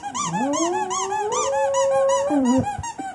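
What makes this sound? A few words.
dog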